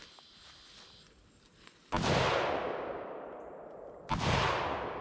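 Two shots from an AR-15-style rifle, about two seconds apart, each followed by a long echo that fades away over a couple of seconds.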